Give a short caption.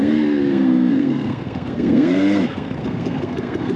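Dirt bike engine being ridden off-road, its pitch rising and falling over and over as the throttle is opened and shut.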